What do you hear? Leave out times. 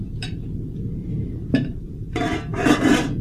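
Cutlery on a plate during a meal: a few light clinks.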